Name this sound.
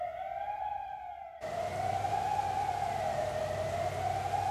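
warning siren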